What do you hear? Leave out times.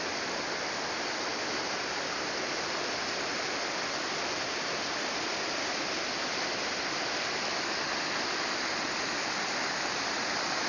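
A river's water rushing over rocks, a steady, even rush.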